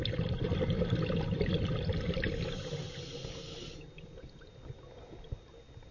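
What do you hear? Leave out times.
A scuba diver breathing underwater.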